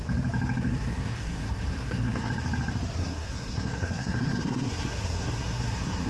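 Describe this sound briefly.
Engines of a group of motorcycles, among them a Royal Enfield Bullet, riding along a street.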